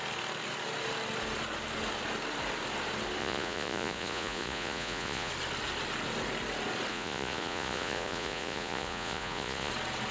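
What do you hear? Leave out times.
Vermeer horizontal grinder running under load, its diesel engine and grinding drum chewing up pallets and scrap wood in one steady, loud mechanical din.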